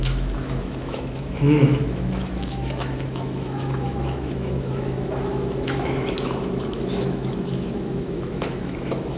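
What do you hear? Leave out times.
Close-up mukbang eating sounds: wet chewing, lip smacks and squishy mouth noises as rice and chicken are eaten by hand, over a steady low hum.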